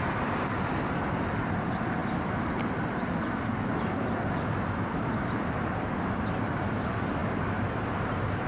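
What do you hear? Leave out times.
Steady wind noise on the microphone in open country, a low rumbling rush.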